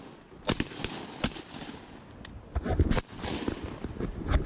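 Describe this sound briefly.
Shotguns firing at incoming ducks.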